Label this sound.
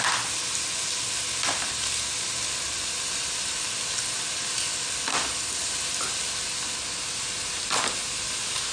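plastic cups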